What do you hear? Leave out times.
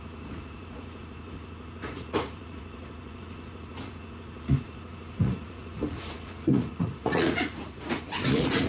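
Tools being handled on a desk.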